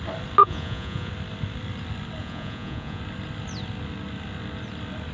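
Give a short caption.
Steady engine drone of a tractor-driven crop sprayer working a rice paddy.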